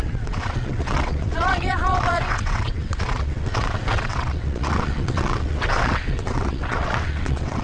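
A Thoroughbred galloping on turf, its hoofbeats at roughly two strides a second, under a heavy rumble of wind on the helmet-mounted camera's microphone. A brief high, pitched call about one and a half seconds in.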